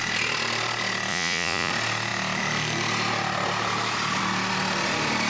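Cordless reciprocating saw cutting through the sheet-steel roof pillar of a pickup truck. It starts abruptly, runs at a steady full speed with a high whine over the motor's hum, and stops abruptly.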